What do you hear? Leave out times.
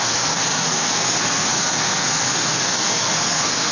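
Steady rushing of a waterfall pouring into a pool, even and unbroken.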